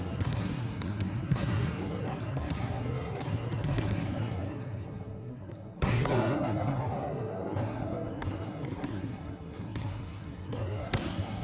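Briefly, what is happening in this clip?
Balls being hit and bouncing on the hard floor of a large, echoing sports hall, a rapid scatter of thuds.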